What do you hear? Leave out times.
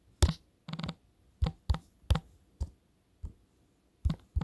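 Typing on a smartphone's on-screen keyboard.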